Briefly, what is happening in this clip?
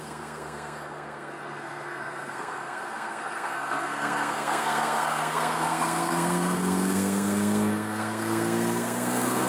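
2013 Hyundai Veloster Turbo's 1.6-litre turbocharged four-cylinder through a custom Magnaflow exhaust, heard through an open side window while the car accelerates.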